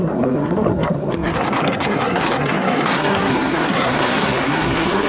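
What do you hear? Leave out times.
Steady wind rush on the microphone over the engine and road noise of a moving motorcycle.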